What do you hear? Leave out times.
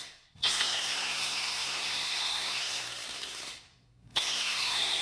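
Milwaukee M12 cordless screwdriver and hex impact driver driving long construction screws into wood.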